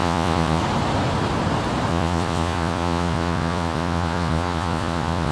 Recording of a strong wind in the middle of the forest.
Recorded with DPA 4560 on Sound Devices MixPre-6 II.
powiat karkonoski, województwo dolnośląskie, Polska, 16 February 2022